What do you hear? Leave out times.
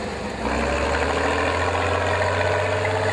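Praga V3S trial truck's engine working hard under load off-road.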